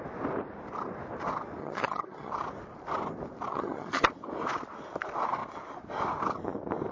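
Horse moving over grass, heard from the saddle: a steady rhythm of strides, about two a second, with tack rattling and a sharp click about three and a half seconds in.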